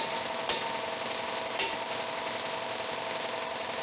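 Three sharp hammer knocks in the first two seconds on a rusted front brake rotor that is stuck on the hub, struck to break it loose. A steady machine hum with a high whine runs underneath.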